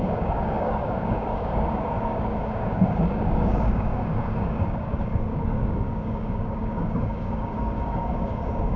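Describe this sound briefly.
Duewag/Kiepe B80D light-rail car running on the line, heard from inside the passenger compartment: a steady rumble of wheels on rail under a continuous motor hum, with a couple of single knocks.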